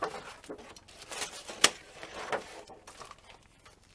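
Clear plastic bags of model-kit sprues and paper sheets rustling and crinkling as they are handled in a cardboard box, with a few light taps and one sharp click a little under two seconds in, the loudest sound.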